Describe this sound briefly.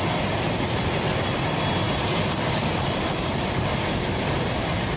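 A parked ATR 72's Pratt & Whitney PW127 turboprop running steadily on the ground: a continuous roar with a thin high whine on top. This is typical of an engine kept running in hotel mode with its propeller braked.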